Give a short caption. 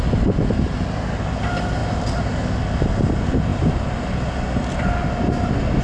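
Wind buffeting the microphone over a steady low diesel rumble from the mobile crane and heavy-haul trucks lifting the Orion spacecraft.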